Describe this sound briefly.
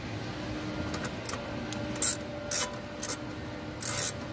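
Manual chain block (chain hoist) worked by hand.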